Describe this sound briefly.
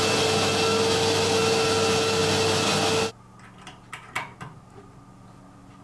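Handheld power drill working into the carpeted MDF baffle at the edge of the subwoofer cutout.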